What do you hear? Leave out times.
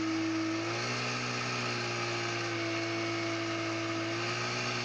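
Snowmobile engine running steadily while riding along a snow trail, heard from the rider's seat. Its note shifts up and down a few times as the speed changes.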